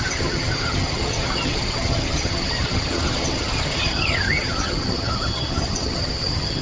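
Dusk tropical forest ambience: insects singing in steady high-pitched tones, with a few faint bird chirps about halfway through.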